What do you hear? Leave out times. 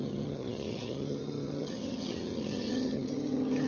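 Homemade forage chopper driven by a used Sanyo water-pump electric motor, running with a steady hum while its blades chop leafy greens.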